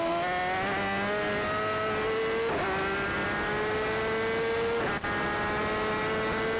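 Racing superbike engine heard onboard, revving high and accelerating hard, its pitch climbing steadily with quick upshifts about three and five seconds in. A steady rushing noise runs underneath.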